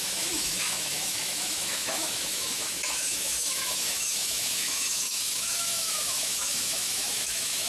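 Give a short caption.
Chopped onions frying in butter in an electric skillet, a steady sizzle.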